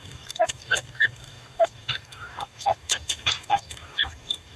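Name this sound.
francolin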